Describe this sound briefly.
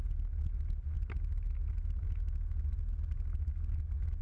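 A car driving steadily at road speed, heard from inside the cabin: an even low rumble of engine and tyres, with scattered faint ticks.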